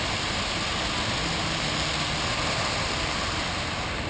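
Bellagio fountain water falling back onto the lake: a steady rushing hiss that thins out near the end.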